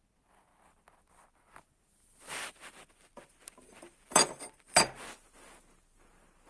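Handling noise: rustling and light scraping, with two sharp clicks a little under a second apart near the middle.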